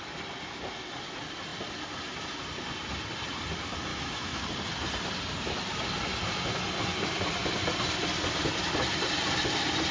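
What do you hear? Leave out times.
Preserved steam train running along the line, its wheels and running gear clattering with some steam hiss, growing steadily louder as it approaches.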